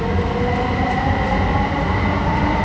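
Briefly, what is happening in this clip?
Vancouver SkyTrain car running along an elevated guideway, with the steady whine of its linear induction motors over wheel and running noise.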